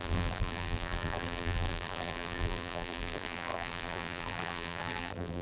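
Mountain bike riding over a rough trail, heard from a helmet or chest camera: rolling tyre noise with sharp rattling knocks from the bike and wind buffeting the microphone. About a second from the end the hiss drops away, leaving a duller sound with a steady low hum.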